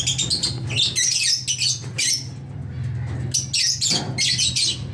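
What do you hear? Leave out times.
Birds chirping and chattering in fast, high-pitched runs, with a few gliding calls.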